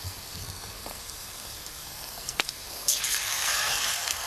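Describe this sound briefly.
Battered, stuffed zucchini blossom shallow-frying in hot safflower oil: a steady crackling sizzle with scattered pops.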